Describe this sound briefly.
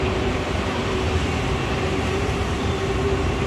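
Steady mechanical room hum.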